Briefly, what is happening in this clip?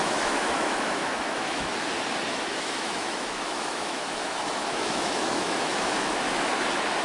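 Sea waves washing.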